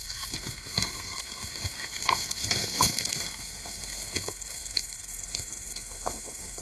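Grass stems and twigs rustling and crackling as a hand works through long grass at the base of a large bolete mushroom. There is a sharp click about two seconds in and a smaller one nearly a second later.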